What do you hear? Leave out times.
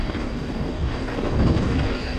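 Yeti SB150 mountain bike ridden along a dirt singletrack trail.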